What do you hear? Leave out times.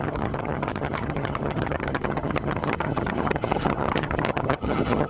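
Passenger train running, heard from an open carriage window: a steady rumble of the wheels on the rails with many rapid clicks and rattles, and wind buffeting the microphone.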